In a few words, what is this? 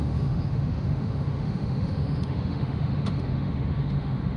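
car interior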